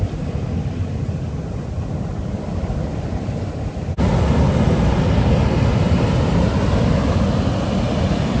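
Wind rumbling on the microphone over the wash of surf along a rocky shore. It turns abruptly louder and fuller at a cut about three and a half seconds in.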